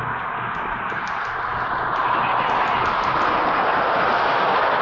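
Road traffic noise from the street, a steady hiss that slowly grows louder, with a low hum through the first half and a few faint ticks.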